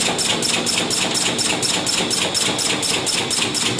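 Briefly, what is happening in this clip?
Automatic sink-welding machine welding a stainless steel sink basin into a countertop along its rim.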